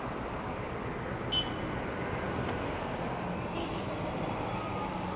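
Steady traffic and road noise, with a short high chirp about a second in.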